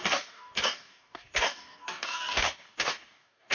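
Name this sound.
gunshot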